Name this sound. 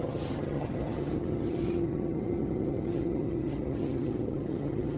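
truck engine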